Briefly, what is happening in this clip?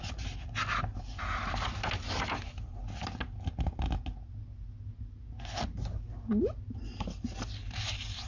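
Pages of a picture book being handled.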